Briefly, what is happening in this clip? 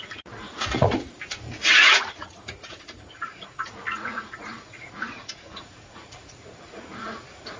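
Farmyard poultry, ducks and chickens, calling on and off in short bursts.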